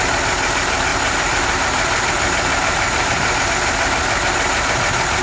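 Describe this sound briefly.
MAN 26.280 tipper truck's diesel engine running at raised revs with a steady hydraulic whine as the tipper body is lifted.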